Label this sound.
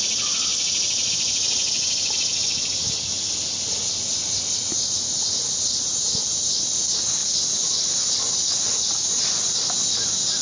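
insects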